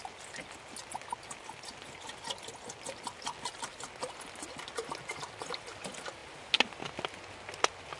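Water poured from a plastic bottle into a Trangia kettle: a run of small irregular gurgles and splashes, with two sharper clicks near the end.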